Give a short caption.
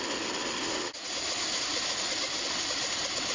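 Milling machine running with a small end mill cutting a step into a metal quadrant arm.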